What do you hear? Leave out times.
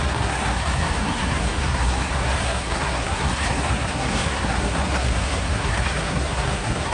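Steady rain falling outdoors, a continuous even hiss with a low rumble underneath.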